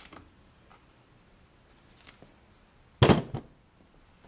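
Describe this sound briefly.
Socket and ratchet turning a motorcycle fork cap down into the fork tube.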